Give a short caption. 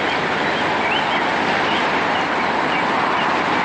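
Fast-flowing river rushing steadily.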